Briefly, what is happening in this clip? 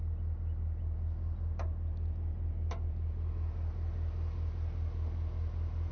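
A 2008 GMC Sierra 1500's V8 with aftermarket shorty headers and exhaust, idling steadily at about 600 rpm: a deep, even low pulse. A few sharp clicks and knocks sound over it.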